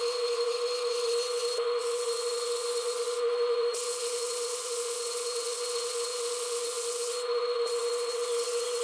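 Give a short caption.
Wood lathe running with a steady whine while a turning tool cuts the spinning wood in a continuous hissing scrape. The scrape drops out briefly a few times.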